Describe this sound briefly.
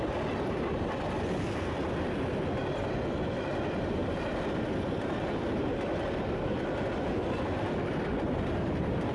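A Canadian Pacific freight train of covered grain hopper cars rolling past close by. The wheels rumble and rattle on the rails in a steady, unbroken run.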